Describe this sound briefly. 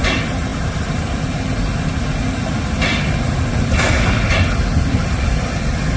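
Narrow-gauge 2-10-2T steam locomotive standing at the platform, giving a steady low rumble. Several short sharp hisses or knocks cut through it.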